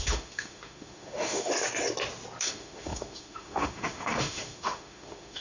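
Soft breathing and mouth noises of someone eating ice cream close to the microphone, broken by a few short, sharp clicks and knocks.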